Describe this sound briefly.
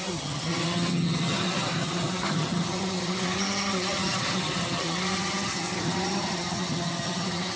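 DJI Phantom 4 quadcopter's propellers humming.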